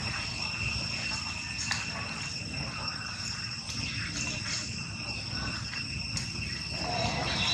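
Steady high-pitched insect chirring, two unbroken high tones held throughout, with a few faint ticks over it.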